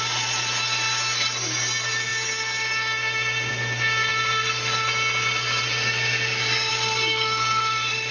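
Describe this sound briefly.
Bandsaw rough-cutting an edge-grain cedar plank to a marked line: the motor's steady hum under the hiss of the blade cutting through the wood.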